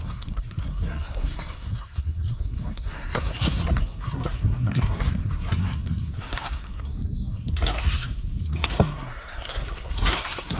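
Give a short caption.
A hooked catfish thrashing and splashing at the surface right beside a kayak, in irregular bursts through most of the stretch. Underneath runs a steady low rumble of wind on the microphone.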